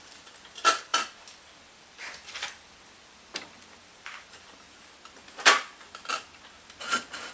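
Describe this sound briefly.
Scattered clinks and knocks from handling a small electric glass furnace: its steel-framed brick lid being shut over the new crucible and a hand working in through the gathering port.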